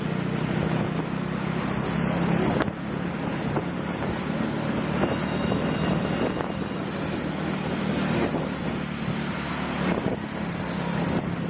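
Riding on a motorcycle taxi in city traffic: a steady low hum of the bike and the road, with wind noise on the microphone and a single knock about two and a half seconds in.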